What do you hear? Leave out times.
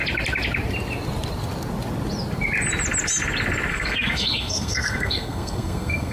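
Sparrows chirping and chattering in short phrases of quick, repeated notes and trills, with brief pauses between them.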